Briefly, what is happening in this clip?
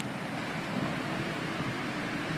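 Steady rushing of water churned along the hull of the departing cruise ship Celebrity Constellation, mixed with wind.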